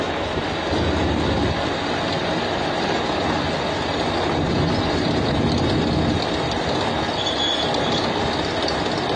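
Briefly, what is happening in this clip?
Mini lathe running as a milling machine, its chuck-held end mill cutting into a toothed metal gear wheel.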